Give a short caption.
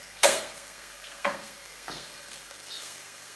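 Irregular clunks, knocks and light rattles of metal steering parts on a Wolf-Garten lawn tractor being handled and fitted by hand.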